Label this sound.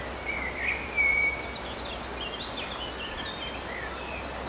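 birds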